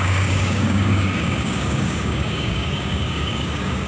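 Steady road traffic noise on a busy street. A low engine drone is heard under it and stops about a second in.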